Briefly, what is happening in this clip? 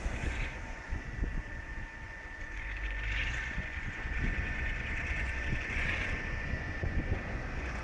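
Wind buffeting the microphone with a constant low rumble, over the wash of waves breaking on a sandy shore.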